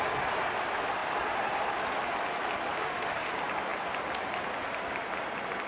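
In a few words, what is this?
crowd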